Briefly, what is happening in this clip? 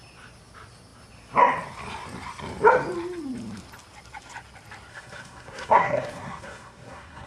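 Dogs in rough play, two Siberian huskies and a Doberman, giving about ten short, loud barks and yelps spread through, some sliding down in pitch.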